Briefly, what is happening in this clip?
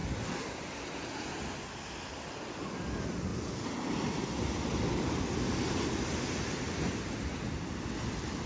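Heavy storm surf.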